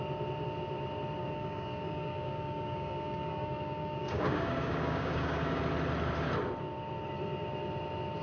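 Metalworking machine tool running with a steady whine. Twice, about four and a half seconds in and again near the end, a click starts a rougher, hissing stretch of about two seconds.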